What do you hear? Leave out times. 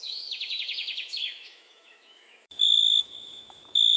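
Night insects.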